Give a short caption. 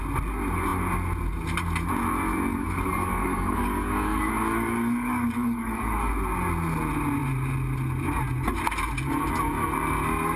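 In-car sound of a Renault Clio 2 RS Group A rally car's four-cylinder engine under hard driving, revving up and dropping back again and again as the car brakes for corners and accelerates out. The engine is loud over a steady rush of road and drivetrain noise.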